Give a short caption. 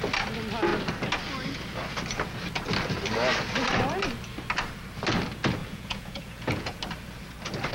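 Scattered sharp clicks and knocks of cockpit switches and levers being worked, over a low steady hum.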